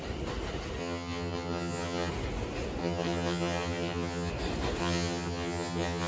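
R142 subway train cars running past along the station platform: a loud, steady noise of wheels on the rails, heaviest in the low end and a little louder from about two seconds in.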